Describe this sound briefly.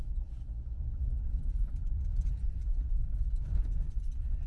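Steady engine and road rumble inside a moving vehicle's cabin.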